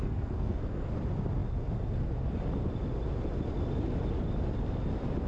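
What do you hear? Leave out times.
Wind buffeting the microphone of a GoPro Hero10 mounted on the roof of a moving car, mixed with road noise: a steady, loud rush, heaviest in the low rumble.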